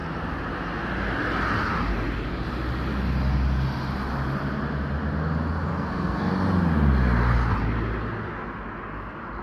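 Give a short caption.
Passing road traffic.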